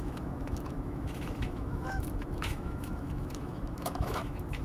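Crinkling and crackling of a foil-faced fireproof sheet being handled, over a steady low rumble. A few short pitched calls come through about two seconds in and again about four seconds in.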